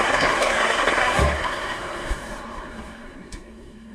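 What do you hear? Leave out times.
FP1-type milling machine spindle running steadily with an edge finder in it.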